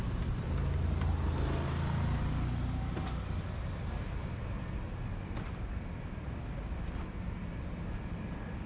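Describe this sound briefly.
City street traffic.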